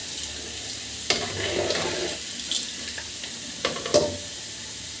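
Split moong dal frying in hot oil with a steady sizzle, the foaming nearly over, as the fried dal is scooped out. A few sharp knocks of the scoop against the pan come through, the clearest about a second in and again near four seconds.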